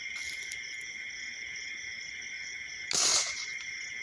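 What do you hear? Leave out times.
Steady chorus of night insects chirping.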